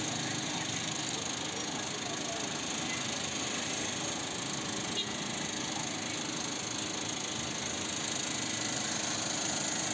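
A motor running steadily, an even mechanical drone with no clear change.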